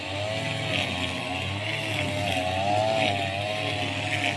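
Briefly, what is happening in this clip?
Backpack brush cutter's small petrol engine running at high speed while cutting grass, its pitch wavering up and down continually as the cutting head is swung through the grass.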